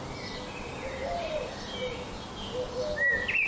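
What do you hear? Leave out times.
Birds chirping.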